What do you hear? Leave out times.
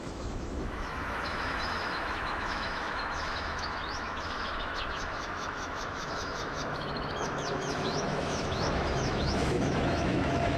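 Electric locomotive hauling double-deck passenger coaches past.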